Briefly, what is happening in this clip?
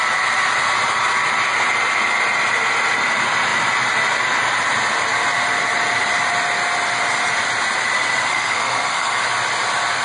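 HO scale model freight train rolling past on the layout track: a steady rolling hiss of wheels on rail.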